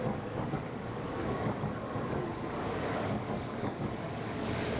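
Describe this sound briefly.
Shinkansen bullet train moving along the platform.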